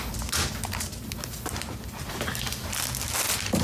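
Clear plastic bags crinkling as they are handled, in a few sharp rustles, with a louder thump near the end.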